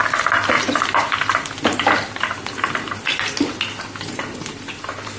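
Hot deep-frying oil crackling and sizzling as a wire skimmer lifts the fried bread rolls out of the pan. The crackles are thick at first, then thin out and fade over the last few seconds.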